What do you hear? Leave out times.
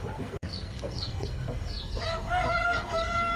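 Caged Aseel roosters calling.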